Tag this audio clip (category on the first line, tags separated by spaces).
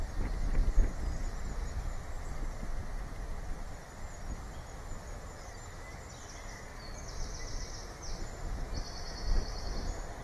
Soundscapes > Nature
phenological-recording raspberry-pi soundscape field-recording nature natural-soundscape alice-holt-forest meadow